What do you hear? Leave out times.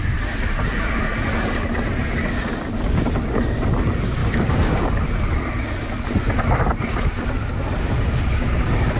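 Wind buffeting the microphone and tyres rumbling over a dirt trail as a mountain bike rolls downhill, with scattered knocks and rattles from the bike over bumps.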